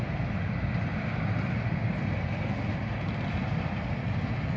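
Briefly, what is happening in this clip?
Covered hopper cars of a freight train rolling past, steel wheels rumbling steadily on the rails with a clickety-clack over the joints.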